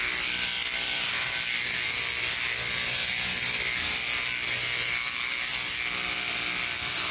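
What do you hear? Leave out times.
Sheep-shearing machine handpiece on its jointed drive shaft, running steadily as it clips the fleece off a sheep.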